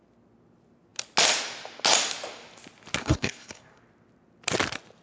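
Rifle firing about six sharp shots at an irregular pace, starting about a second in, each with a short echo.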